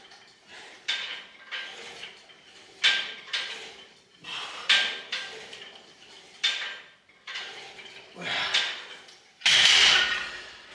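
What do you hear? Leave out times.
Weight-stack plates of a cable machine clinking with each rep of a standing cable chest press.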